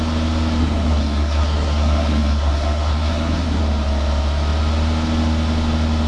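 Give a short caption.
Toyota 2SZ-FE 1.3-litre four-cylinder engine idling steadily, heard at the exhaust tailpipe just after a Wako's RECS intake-cleaner treatment, while the exhaust smokes white.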